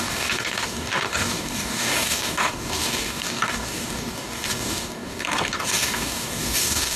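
Thin plastic shopping bag rustling and crinkling as hands rummage through it, with a few sharp clicks of metal pipe fittings knocking together.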